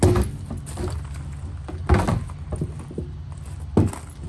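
Three sharp clacks, about two seconds apart, from a hand working the latch on a SaltDogg spreader's plastic hopper lid.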